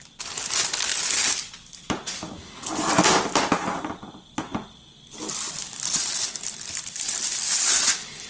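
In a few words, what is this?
plastic bag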